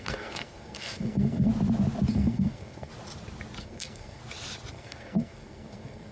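Crackle-pattern rubber stamp on a clear acrylic block being handled and pressed down onto a paper postcard on a craft mat. There are a few light clicks, then about a second of rapid low rubbing knocks as the block is pressed and worked, and a sharp tap near the end.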